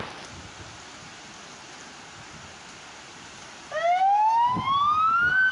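An emergency vehicle siren starts about three and a half seconds in: one loud wail rising in pitch for nearly two seconds, then dipping slightly and holding. Before it, a steady hiss of heavy rain and wind.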